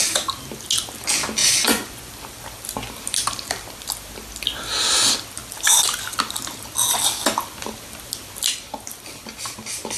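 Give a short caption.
A person eating mutton paya (goat trotters) close to the microphone.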